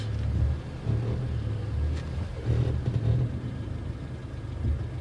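Low, steady rumble of a car, with a brief hiss at the start and a faint click a little over one and a half seconds in.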